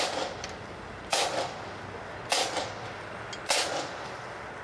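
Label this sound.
snare drum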